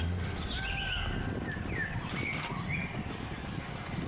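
Several forest birds calling, with short chirps and whistled glides that rise and fall, over a steady forest hiss. A low rumble fades out in the first half-second.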